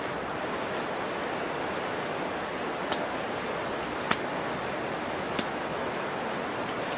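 Floodwater river rushing steadily past the bank, swollen and fast after a flood. A few short sharp clicks come in the middle.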